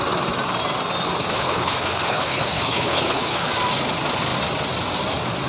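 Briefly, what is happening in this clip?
Large passenger bus passing slowly at close range, its diesel engine giving a steady low rumble over road traffic noise.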